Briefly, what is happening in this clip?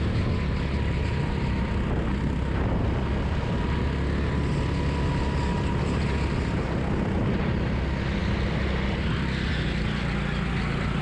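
Go-kart engine running continuously at speed.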